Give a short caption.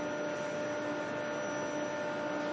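Steady room-tone hum of a large hangar, with several held tones over a faint hiss.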